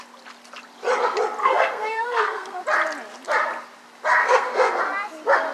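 Children's high-pitched yelling and squealing in two bursts of several calls, the first starting about half a second in and the second near the end. A faint steady hum runs underneath.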